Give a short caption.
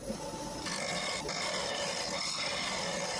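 Bowl gouge cutting the inside of a wet-turned ash bowl spinning on a wood lathe: a steady hiss and rasp of shavings peeling off, with three brief breaks where the tool lifts from the wood.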